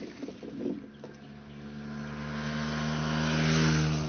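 Mini dirt bike engine running at a steady pitch as the bike rides past. It grows louder to its closest point about four seconds in, then starts to fade.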